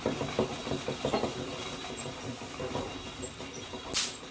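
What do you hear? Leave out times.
Antique hand-cranked Wimshurst machine turning, its counter-rotating discs and drive clattering with a run of irregular clicks and ticks.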